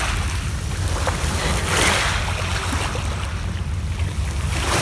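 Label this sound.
waves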